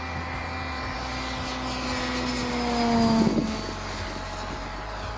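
Electric giant-scale T-28 Trojan RC model flying past, its brushless motor and 20x10 propeller making a steady whine. The whine grows louder to a peak about three seconds in, then drops in pitch and fades as the plane passes.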